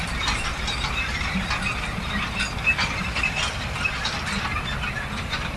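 Manure spreader running: irregular mechanical clattering and rattling over a steady low rumble.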